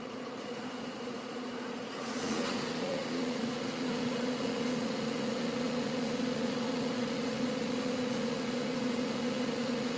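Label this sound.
fire truck engine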